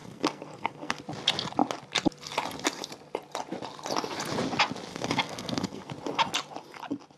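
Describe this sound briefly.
Close-miked eating of crispy deep-fried pork belly (bagnet): quick, irregular crisp crunches of the crackling skin mixed with chewing.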